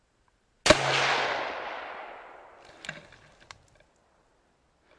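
A single rifle shot about a second in, its report rolling away and fading over about two seconds; two faint clicks follow.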